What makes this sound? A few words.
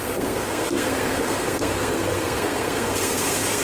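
frying food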